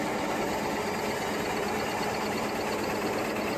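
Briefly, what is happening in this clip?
High-speed napkin paper folding machine running steadily: an even mechanical noise with a fast, regular beat and a low hum.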